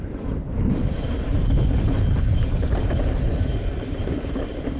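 A mountain bike being ridden on a dirt trail: a steady low rumble of tyres on the ground and wind on the microphone, with a few clicks and rattles from the bike.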